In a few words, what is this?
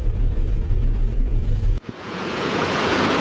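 river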